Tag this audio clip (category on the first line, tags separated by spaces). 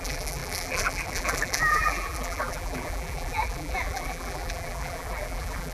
Soundscapes > Nature
field-recording soundscape raspberry-pi meadow nature alice-holt-forest phenological-recording natural-soundscape